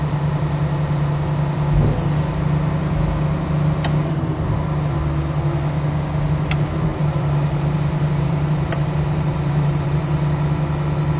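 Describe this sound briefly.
Hitachi 330 excavator's diesel engine running steadily, heard from the operator's cab, with a few light clicks and knocks over the drone.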